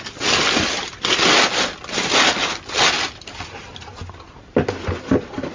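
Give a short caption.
Shoebox tissue paper rustling and crinkling in about five loud bursts as a hand presses it down into the cardboard box.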